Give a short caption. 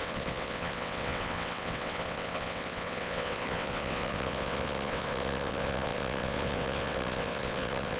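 Diesel engines of a farm tractor and a JCB 3DX backhoe loader running steadily at low revs.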